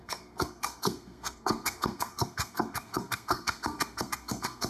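Plastic glue bottle squeezed hard and fast, upside down and nearly empty, giving a rapid series of sharp clicking pops, about four or five a second, from the bottle and its nozzle. The pops stop suddenly at the end.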